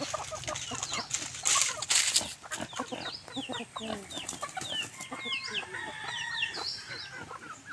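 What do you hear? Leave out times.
Free-range chickens clucking as they forage, among many short high chirps and light scratching clicks.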